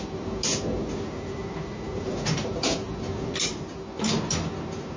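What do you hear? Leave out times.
Ship-to-shore container crane heard from the operator's cabin while the tandem spreader is lowered into the hold: a steady mechanical hum with irregular sharp clicks and knocks, about eight of them.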